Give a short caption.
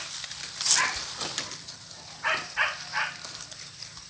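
Goats bleating among the crackle and rustle of dry cornstalks being pulled and chewed.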